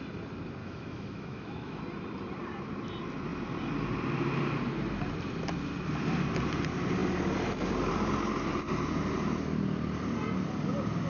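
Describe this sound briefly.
Busy street ambience.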